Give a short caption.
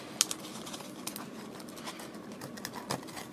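An old, water-damaged cardboard box with a paper label being slit with a folding knife and torn open by hand: irregular scraping, crinkling and tearing of brittle paper and cardboard, with many sharp clicks and snaps scattered throughout.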